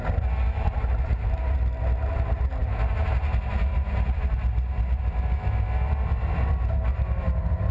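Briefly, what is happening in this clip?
Honda Civic Type-R rally car's four-cylinder engine heard from inside the cabin at full effort, its pitch rising and falling again and again, over a constant low rumble.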